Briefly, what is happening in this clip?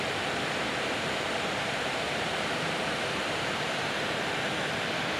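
Steady, even rushing noise inside an airliner's flight deck at cruise around Mach 0.77: air noise with no change in level.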